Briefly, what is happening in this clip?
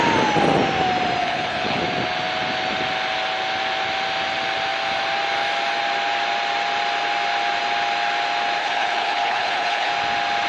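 Engine of an RC model jet running at taxi power: a steady whine with a thin high whistle and a rushing noise.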